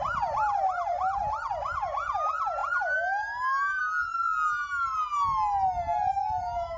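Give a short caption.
Sirens of parked fire-brigade vehicles sounding together: several slow wails rising and falling out of step with one another.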